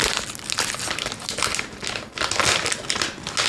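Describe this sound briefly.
Foil snack bag crinkling and rustling as it is handled and pulled open by hand.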